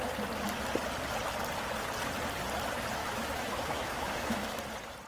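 Shallow woodland stream fed by melting snow, the water rushing steadily over its bed. The sound fades out just before the end.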